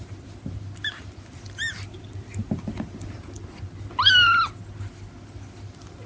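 Silver Bengal kitten mewing while it mouths a finger: two faint, short squeaks, then one louder, longer meow about three and a half seconds in.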